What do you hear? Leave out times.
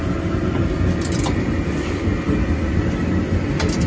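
A steady low mechanical hum, with a few sharp metallic clicks and taps from a hex key and wrench on exhaust header flange bolts and nuts.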